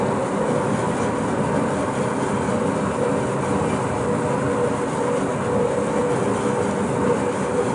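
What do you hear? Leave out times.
Turntable stretch-wrap pallet wrapper running: a steady mechanical hum and rumble from the rotating turntable and the film carriage travelling up the mast.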